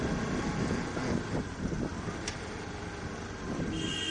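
Motorcycle engine running under way, with road and wind noise. A vehicle horn sounds a steady note near the end.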